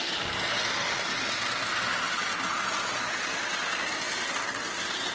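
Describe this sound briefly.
Bachmann HO scale DeWitt Clinton model train running on sectional track: the small electric motor and gearing in the tender give a steady mechanical whir.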